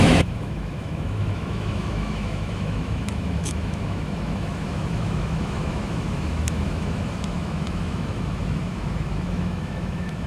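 A loud rushing noise cuts off abruptly under half a second in. It leaves a steady low hum from the aquarium's pump, with a few faint ticks.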